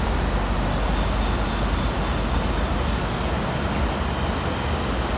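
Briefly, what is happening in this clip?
Steady, unbroken background rumble of the kind that distant road traffic makes, deepest in the lows, with no distinct events.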